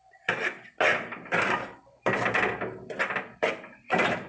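Slotted metal spoon scraping and knocking against a metal kadhai while stirring a stiff semolina and flour mixture, in about five separate strokes, each starting sharply and fading.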